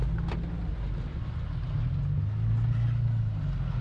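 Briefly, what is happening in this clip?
Suzuki Samurai engine running at low revs as the 4x4 crawls over boulders, with a few short revs. Now and then tyres or underbody knock on the rock.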